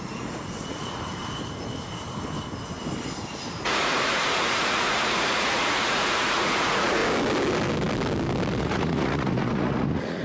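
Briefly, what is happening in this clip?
Carrier fighter jet engines on a flight deck: a high turbine whine that glides up and down.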